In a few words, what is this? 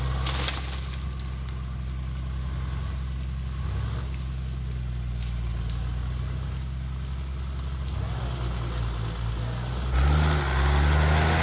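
vehicle engine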